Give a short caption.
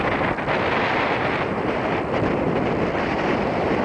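Wind buffeting the camera microphone in a steady rushing noise, over sea surf washing against coastal rocks.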